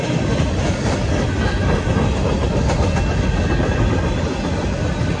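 Freight train tank cars and covered hopper cars rolling past close by, a steady loud rumble of steel wheels on rail. A couple of sharp clicks come as wheels cross rail joints.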